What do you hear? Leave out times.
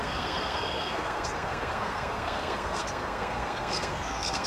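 Wild birds chirping and whistling with short sweeping notes, with two brief rapid trills, over a steady outdoor hiss and rumble picked up by a nest-cam microphone.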